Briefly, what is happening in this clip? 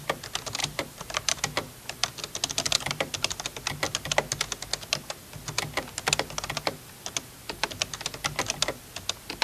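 Typing on a HAVIT X1 mechanical gaming keyboard, heard close to the keys: a fast, uneven run of keystroke clicks with a few brief pauses. It has a normal key tone, without a loud clicky switch sound.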